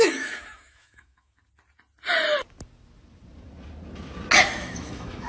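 Short, sharp gasp-like vocal outbursts with a falling pitch: one at the start, another about two seconds in, and a third near the end.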